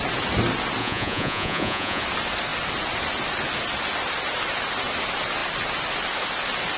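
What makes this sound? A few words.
thunderstorm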